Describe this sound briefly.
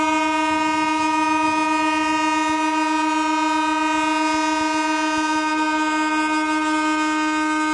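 Three restored railway vehicles sounding their train horns together in one long held chord.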